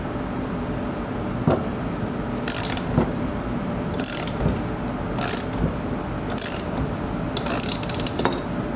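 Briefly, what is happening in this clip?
Ratchet wrench ratcheting in short back-and-forth strokes as it turns the bolt of a homemade bolt-and-washer puller, slowly drawing the oil pump out of a Laycock D-type overdrive.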